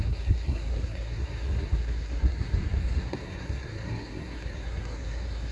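Low, uneven rumble that rises and falls in loudness.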